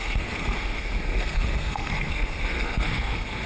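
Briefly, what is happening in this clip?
Kayak paddle strokes and choppy, wind-driven water splashing and slapping against a kayak's hull, with wind rumbling on the microphone. A few louder splashes stand out.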